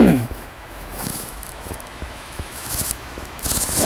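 A woman's short spoken 'tuh' falling in pitch at the very start, then faint soft crunching and rustling of footsteps in fresh snow.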